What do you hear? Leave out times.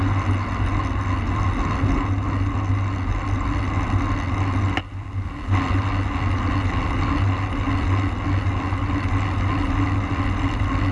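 Steady wind rushing over the microphone of a camera riding along on a racing bicycle, deep and loud.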